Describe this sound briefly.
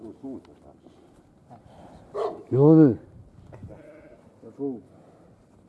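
A dog barking repeatedly in short bursts of two or three barks.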